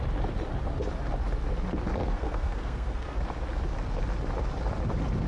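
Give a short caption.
Wind buffeting the microphone over the low rumble of a Jeep Wrangler Unlimited rolling slowly downhill over a loose, rocky gravel track. Scattered small crackles and ticks come from gravel under the tyres.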